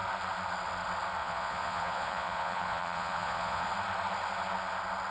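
Multirotor drone's electric motors and propellers running steadily, heard close up from the camera carried on the drone: a loud, even hum and rush.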